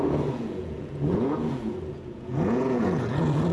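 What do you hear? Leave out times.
Lamborghini Murciélago's V12 being revved in a string of quick throttle blips.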